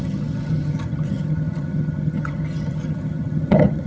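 Water poured from a plastic watering can onto the potting soil of a snake plant, a faint trickle over a steady low room hum. A short, loud thump near the end.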